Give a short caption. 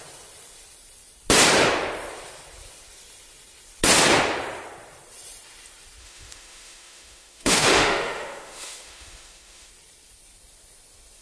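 Salon Roger Trueno Bombs, a string of small flash-powder firecrackers, going off one at a time along the fuse.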